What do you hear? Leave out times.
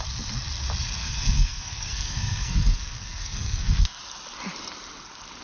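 Sliced mushrooms sizzling in a frying pan over a wood fire as they cook down and give up their water, with a spoon stirring them now and then.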